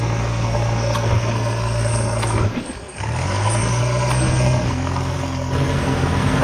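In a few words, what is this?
engine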